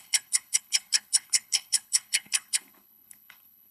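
Clock-like ticking, fast and even at about five to six ticks a second, dying away about three seconds in.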